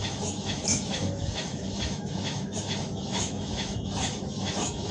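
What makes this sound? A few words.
scissors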